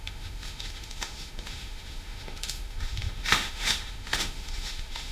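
A taped cardboard carton being opened: a box cutter slitting the packing tape, then the cardboard flaps pulled back with a few sharp scrapes and crackles about three and a half to four and a half seconds in.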